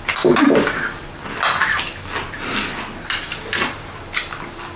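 Eating at a table: a handful of separate clicks and clinks of utensils and seafood shells against dishes.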